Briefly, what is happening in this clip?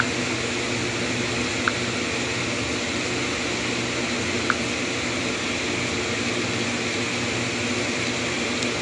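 A steady mechanical hum with several held low tones, like a fan or air conditioner running.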